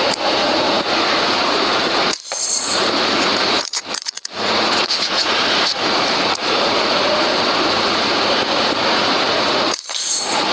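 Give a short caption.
Steady hiss of faint background noise picked up by a night-vision scope's recording, broken by several sharp, short clicks and brief drop-outs to silence.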